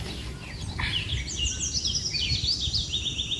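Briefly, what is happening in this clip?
Small birds chirping and twittering in repeated short bursts, over low background noise, with a couple of sharp clicks.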